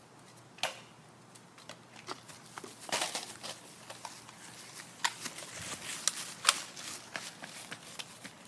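Irregular footsteps and scuffs of children running on a grass lawn, mixed with scattered sharp clicks and taps that grow denser from about a third of the way in, the sharpest about two thirds through.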